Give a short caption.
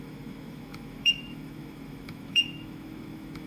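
Fimi X8 SE drone remote controller beeping.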